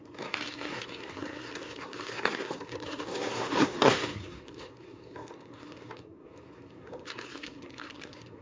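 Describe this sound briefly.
Plastic packaging, bubble wrap and the plastic film around the unit, crinkling and rustling as it is handled and pulled aside. It comes in uneven bouts.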